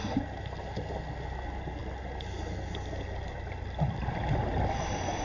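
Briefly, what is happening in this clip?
Scuba diver breathing underwater through a regulator.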